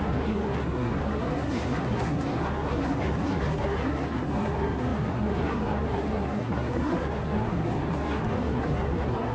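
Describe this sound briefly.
Steady, loud cabin roar of a jet airliner in cruise flight, with a low steady engine hum under the rushing air noise.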